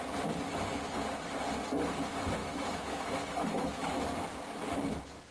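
Candy GO4 1274 LH GrandO Plus front-loading washing machine turning its drum during a wash, the wet red laundry sloshing and thudding over and over over the motor's hum. The drum stops about four and a half seconds in, leaving only a quiet hum.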